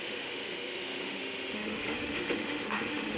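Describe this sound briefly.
Cuisinart food processor motor running steadily while cold cream is poured in to bring flour and butter together into pastry dough.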